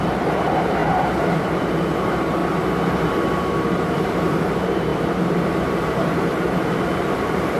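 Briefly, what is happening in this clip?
Running noise inside a Kintetsu 1220 series electric train car with Hitachi GTO-VVVF traction equipment: a steady rumble of wheels on rail with a few unchanging hums and tones.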